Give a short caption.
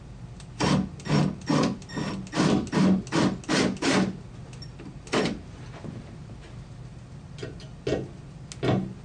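Cordless drill driving screws through a metal wall-mount bracket into the wall in short trigger bursts.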